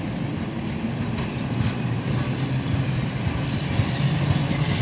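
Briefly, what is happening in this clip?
Electric suburban train cars passing close by. A steady motor hum swells to a peak mid-way and fades as the train moves off, with a run of regular wheel clacks over the rail joints as it goes by.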